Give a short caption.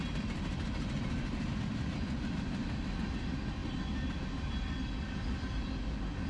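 Union Pacific freight train's boxcars, tank cars and autorack rolling past: a steady, loud rumble of steel wheels on rail, strongest in the low end.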